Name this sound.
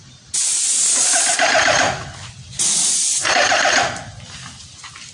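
paint sprayer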